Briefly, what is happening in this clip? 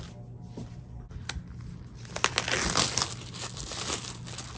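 Clear plastic shrink-wrap being torn open and peeled off a boxed iPad Pro, crinkling.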